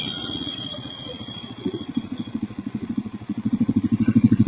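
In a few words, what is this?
ATV engine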